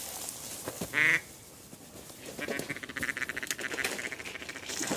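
Duck quacks: a loud quack at the start and another about a second later, then a fast run of short chattering notes lasting about two seconds.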